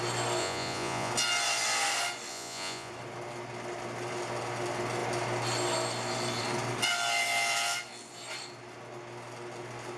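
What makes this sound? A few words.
table saw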